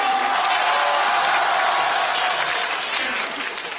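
A studio audience applauding, steady at first and dying away in the last second or so.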